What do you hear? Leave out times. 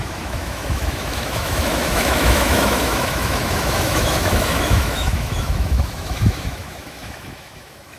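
Shoreline ambience: wind and small waves washing against a rocky, mangrove-lined shore.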